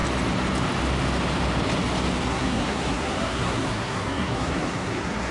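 Street traffic on a wet road: a steady hiss of tyres on the wet pavement with a low engine hum from passing vehicles.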